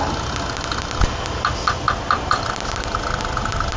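Scattered sharp clicks and ticks over a faint steady high-pitched whine, with a short run of about five quick pulsed tones near the middle.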